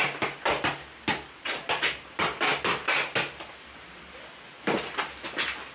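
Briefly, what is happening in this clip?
Football being juggled: a quick run of sharp touches of foot and knee on the ball, echoing off the walls of a small bare room.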